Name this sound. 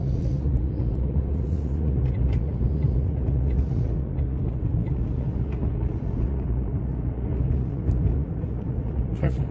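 car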